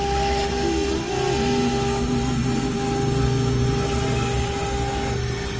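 CNC router engraving a sheet: the spindle runs with a steady whine and a hiss from the cutter, while lower motor tones from the moving axes shift in pitch every second or so as the head changes speed and direction along the outline.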